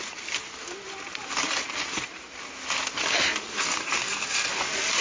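Thin sheets of kite paper rustling and crinkling as they are lifted and flipped over by hand, in irregular crackles, with a louder rustle about three seconds in.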